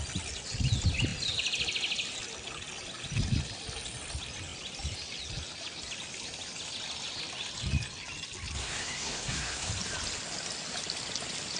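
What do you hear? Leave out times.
Small stream of water trickling and running over rocks, a steady hiss.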